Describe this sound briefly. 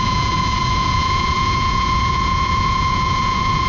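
FPV quadcopter's motors and propellers whining at a steady high pitch while cruising at constant throttle, over a low rumble of wind.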